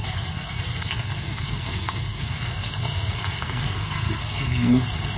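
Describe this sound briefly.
Forest ambience: a steady high-pitched insect drone over a low rumble.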